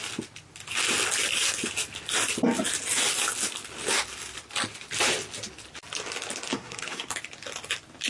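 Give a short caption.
Irregular crinkling and rustling with scattered clicks, coming and going in louder stretches: something dry or papery being handled close by.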